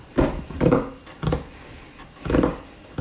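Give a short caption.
Hands patting on a wooden cutting board: about five separate soft thumps at uneven intervals, the first the sharpest.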